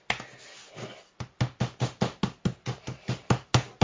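Wooden rolling pin tapping a chilled block of puff pastry dough on the worktop to flatten it before rolling: a quick, even run of knocks, about five a second, starting about one and a half seconds in. Softer handling clicks come before it.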